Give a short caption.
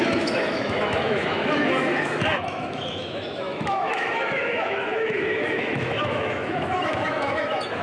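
Live gym sound of a basketball game: a ball dribbling on a hardwood court, with players' and spectators' voices in a large gymnasium.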